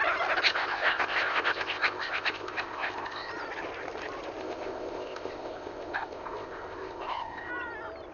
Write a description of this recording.
Seaguls at aarhus harbour, stereo shot gun